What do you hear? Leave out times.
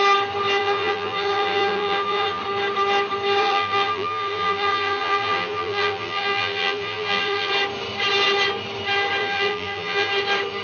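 CNC router spindle whining steadily at high speed while a small carving bit cuts into a wooden block, with a rough cutting noise from the wood that comes and goes.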